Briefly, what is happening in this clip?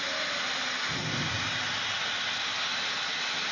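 CNC plasma cutting table's plasma torch cutting steel plate: a steady hiss of the arc and its air jet.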